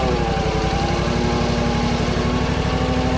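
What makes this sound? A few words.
lawn mower engine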